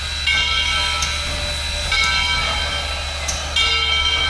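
Steam locomotive 630 being turned on the turntable, with a ringing, bell-like set of tones repeating about every second and a half over a steady low rumble.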